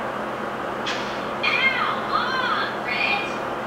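A few short, high-pitched squealing cries from a TikTok clip's soundtrack: one brief squeak about a second in, then a run of rising-and-falling whines, then one more shortly before the end.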